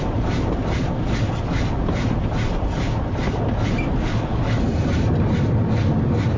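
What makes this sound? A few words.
steam locomotive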